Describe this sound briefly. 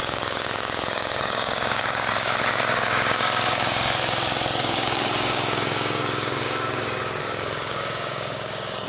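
A single-bucket milking machine's belt-driven vacuum pump running steadily with its drive motor, a dense mechanical whirr.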